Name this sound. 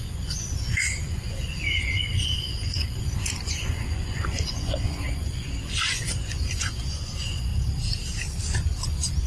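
chirps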